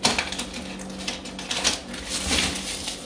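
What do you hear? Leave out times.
Plastic bags and packaging rustling and crinkling as items are unwrapped and handled, with irregular crackles and small knocks throughout. A steady low hum runs underneath.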